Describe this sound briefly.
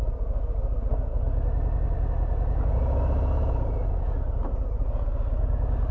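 Harley-Davidson Fat Bob's Milwaukee-Eight 107 V-twin running steadily while riding slowly.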